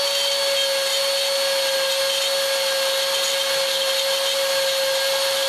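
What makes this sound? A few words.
CNC router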